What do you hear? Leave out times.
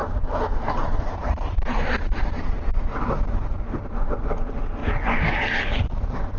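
Wind buffeting the microphone and tyre rumble from an e-bike riding along a paved path, with car traffic passing on the road alongside. Occasional short knocks come from the bike rolling over bumps.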